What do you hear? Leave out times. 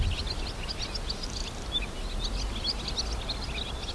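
Many small birds chirping, with a dense run of quick high chirps over a low steady outdoor rumble.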